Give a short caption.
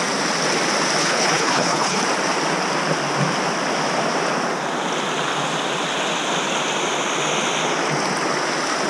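River current rushing steadily through a riffle around a drift boat, with wind buffeting the microphone and a few small knocks now and then.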